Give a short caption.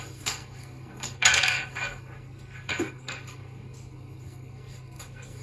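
Small plastic toys clicking and tapping against a tabletop as a child handles them.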